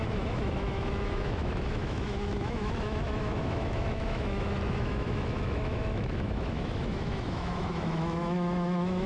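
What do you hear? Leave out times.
ROK Shifter kart's 125cc two-stroke engine at full racing speed, heard from onboard.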